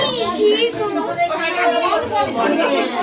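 Lively overlapping chatter of a group of women and children talking and calling out all at once.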